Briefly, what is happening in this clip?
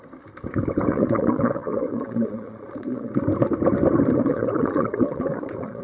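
Scuba regulator heard underwater.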